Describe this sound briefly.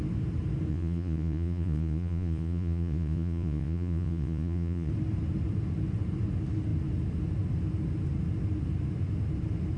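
Cabin noise of a Boeing 777-300ER climbing after takeoff: its GE90-115B engines and the airflow heard through the fuselage as a steady deep rumble with a constant hum.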